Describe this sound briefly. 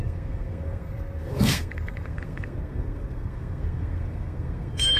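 Smartphone on-screen keyboard typing sounds: two runs of rapid, even soft clicks over a steady low rumble.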